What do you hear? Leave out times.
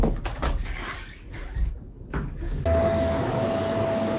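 Knocks and a loud thump as a canister vacuum cleaner's wand and hose are handled.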